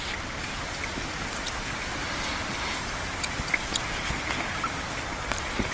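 A young child chewing a hot dog, with faint small mouth clicks scattered over a steady low hiss.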